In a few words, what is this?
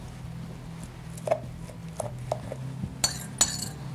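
dishes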